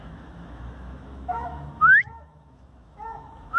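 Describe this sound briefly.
A person whistling to call a dog.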